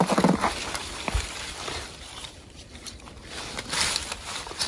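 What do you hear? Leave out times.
Chickens clucking while a rooster and hens peck at fresh greens.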